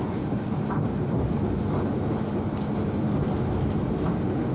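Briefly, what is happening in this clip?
Inside a Class 43 HST (InterCity 125) passenger coach as the train pulls away: a steady low rumble of wheels on rail, growing a little louder as it gathers speed, with a few sharp clicks over rail joints.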